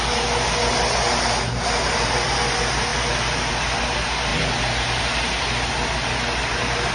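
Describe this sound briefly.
Rotary floor scrubber running on a wet, soapy wool rug: a steady motor hum with a constant tone under the churn of the brush on the wet pile.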